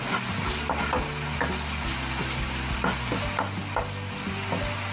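Wooden spoon stirring orange zest in hot oil in a nonstick pan: irregular sharp taps and scrapes of the spoon against the pan, over a steady light sizzle of the frying zest.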